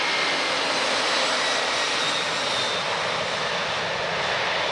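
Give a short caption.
Twin jet engines of a Boeing 767 airliner running as it passes on the runway and moves away.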